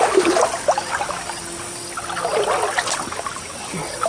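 Creek water sloshing and trickling, with a steady high-pitched trill of late-summer insects pulsing in the background.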